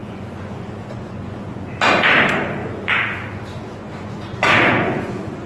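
Sharp clacks of billiard balls, about five in the back half, each with a short echoing tail, over a steady low hum.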